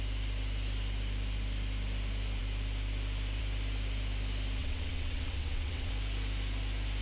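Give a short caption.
Steady low electrical hum with an even hiss underneath, unchanging throughout: the background noise of an old analogue video recording.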